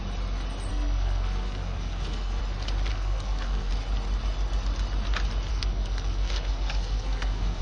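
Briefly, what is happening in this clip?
Heavy logging machine's diesel engine running steadily at a low rumble, with a few faint sharp clicks now and then.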